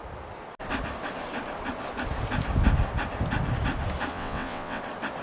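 A dog panting in quick, even breaths, about three to four a second, over a low rumble.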